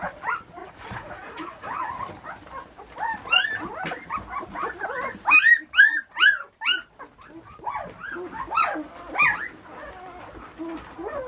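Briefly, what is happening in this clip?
Litter of two-week-old puppies squeaking and whining, many short high cries overlapping without a break.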